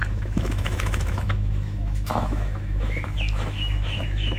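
Small dog rubbing and pawing at a fleece blanket: soft rustles and light claw scratches, with a sharp knock at the very start and a few short high chirps near the end.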